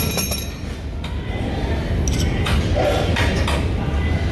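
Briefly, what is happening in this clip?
Cable machine in use.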